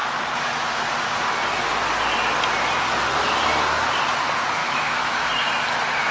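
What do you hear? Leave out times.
Outdoor ambience.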